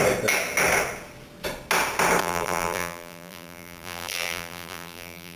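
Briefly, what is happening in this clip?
Ball peen hammer tapping a cold chisel into the mortar and glass frame of a cracked glass block, with a ringing clink on each blow.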